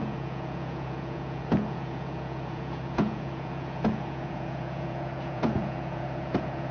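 Six sledgehammer blows on a concrete driveway slab, breaking it up, unevenly spaced about a second apart. Underneath, a Bobcat skid-steer loader's engine runs steadily.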